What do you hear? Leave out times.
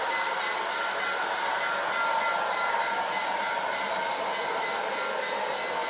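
Lionel Santa Fe O-gauge model train running on its track: a steady whirr of motor and wheels rolling over the rails.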